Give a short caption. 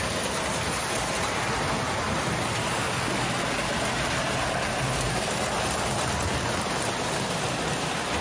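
Several toy electric trains running at once on metal track, a steady rolling clatter that swells and fades a little as they pass.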